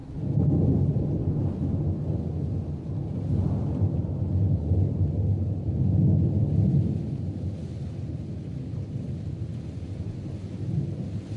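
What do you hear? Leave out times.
Thunderstorm.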